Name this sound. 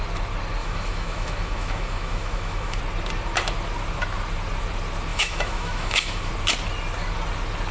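piston ring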